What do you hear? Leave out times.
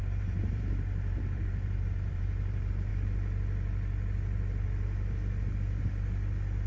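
Steady low engine rumble and hum, heard from inside a car on a river ferry crossing.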